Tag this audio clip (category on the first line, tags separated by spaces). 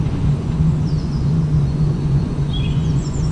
Soundscapes > Nature
sound-installation field-recording raspberry-pi